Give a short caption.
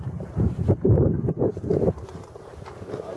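Wind buffeting the microphone in uneven gusts, a low rumble that swells and drops away, mixed with indistinct chatter of people nearby.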